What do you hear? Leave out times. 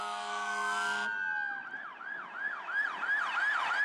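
Emergency vehicle sirens.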